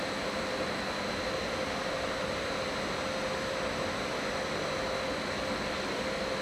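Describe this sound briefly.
Electric train standing at a station platform, humming steadily with a constant whir and several fixed tones.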